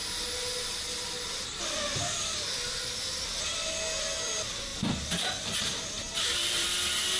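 Small toy quadcopter drone flying, its tiny motors and propellers giving a steady high whine that wavers in pitch. There are two sharp knocks about five seconds in, and the whine grows louder near the end.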